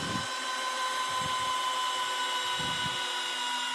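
Two 12 V cordless screwdrivers, a Makita and a Hilti, running together at speed one and driving long TimberLOK timber screws into a log. Their motors give a steady whine that sags slowly in pitch under the load.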